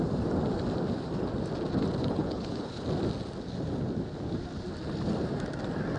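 Wind buffeting the helmet-mounted camera's microphone as a mountain bike rolls down a sandy dirt road. The tyres rumble over sand and gravel, making a steady, fluctuating low rumble.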